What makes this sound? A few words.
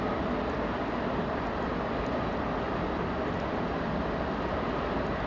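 freight train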